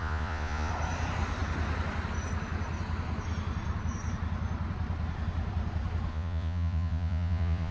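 Can-Am Defender Limited side-by-side idling at a standstill, a steady low engine hum.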